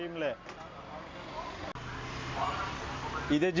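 Steady street traffic noise, a low continuous rumble with no distinct events, between brief bits of a man's talk.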